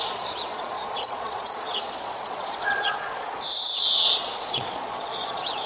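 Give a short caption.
Birdsong ambience.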